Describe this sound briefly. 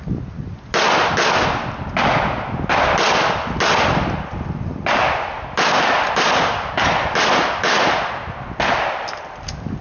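Rapid pistol fire.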